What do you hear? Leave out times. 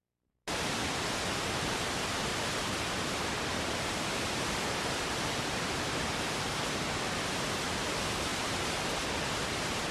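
Analog television static.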